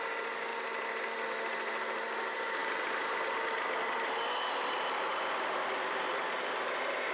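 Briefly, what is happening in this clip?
Small Caterpillar crawler dozer's diesel engine running steadily as it works, its pitch shifting a little now and then.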